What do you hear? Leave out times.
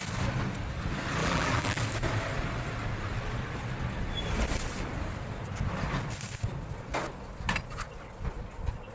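Curled flat-iron scroll pieces clinking and knocking against each other and the steel frame as they are handled and laid out on a gate, a few sharp metal knocks scattered through, over a steady low hum.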